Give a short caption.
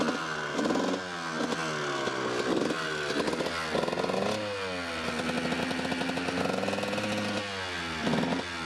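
Kawasaki two-stroke dirt bike engine revved again and again, its pitch shooting up and dropping back in quick blips, with short spells of steady idle between the runs.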